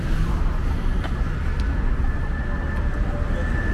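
A car driving past close by over a steady rumble of city traffic. A faint, thin, steady high whine comes in about one and a half seconds in.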